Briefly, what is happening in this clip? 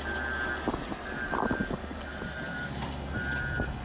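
Caterpillar 950G wheel loader's diesel engine running as the machine moves.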